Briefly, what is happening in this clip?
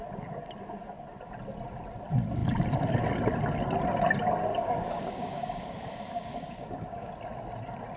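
Scuba regulator breathing underwater, heard through a camera housing.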